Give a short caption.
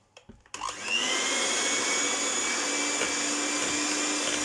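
A click.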